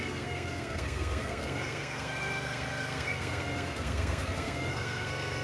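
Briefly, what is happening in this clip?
Duquesne D08 LMP3's Nissan V8 race engine running in the garage.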